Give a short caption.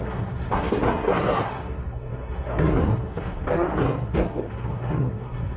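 Pot-washing at a stainless steel sink.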